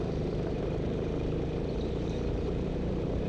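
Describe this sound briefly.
Go-kart engine running hard, heard from on board, its pitch rising and falling with the throttle through the laps. Several short bursts of tyre squeal come in the corners.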